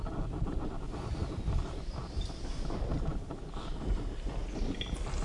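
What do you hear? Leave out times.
Wine tasters breathing in and sniffing at their glasses.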